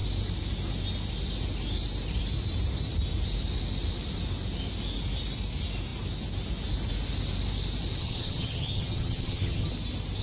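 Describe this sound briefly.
Cicadas buzzing steadily in a high, continuous chorus.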